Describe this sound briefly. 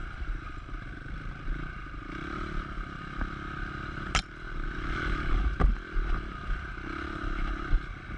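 Honda CRF250X dirt bike's single-cylinder four-stroke engine running at trail speed, its pitch rising and falling as the throttle is opened and eased off. The bike rattles over the rough track and brush scrapes along it.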